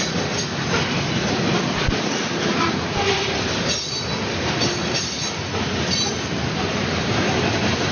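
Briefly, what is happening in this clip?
Covered hopper cars of a freight train rolling past: a steady rumble and clatter of steel wheels on rail, with short high wheel squeals.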